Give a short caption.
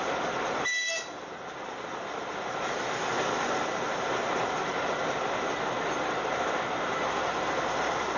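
TU4 narrow-gauge diesel locomotive running under load as it hauls its carriages away along the track.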